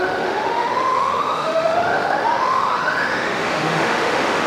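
Electric traction motors of a subway train whining as a train accelerates, the whine climbing in pitch in two rising glides, the second starting about one and a half seconds in; a steady low hum joins near the end.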